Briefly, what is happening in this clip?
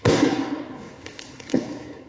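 Partly filled plastic water bottle being flipped and landing on a wooden tabletop: a series of sharp thuds and taps as it hits and tips over.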